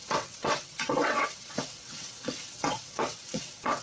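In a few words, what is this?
spatula stirring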